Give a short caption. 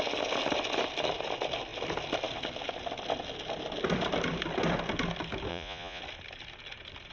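Many glass marbles clattering and rolling against one another on a pegboard as balls crash into the packed rows.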